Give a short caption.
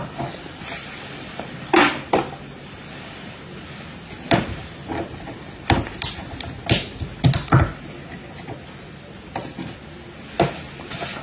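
Irregular clicks and taps of small objects handled on a hobby desk: paint pots and brushes picked up and set down.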